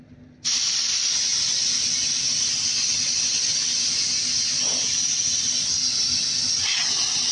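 Compressed air hissing steadily from an air hose into a truck tire's inner tube, starting suddenly about a second in.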